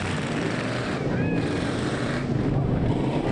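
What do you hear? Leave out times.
Several demolition-derby truck engines revving up and down at once, over a steady noisy din.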